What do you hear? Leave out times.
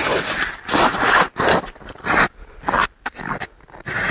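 Footsteps crunching through snow, with clothing rustling.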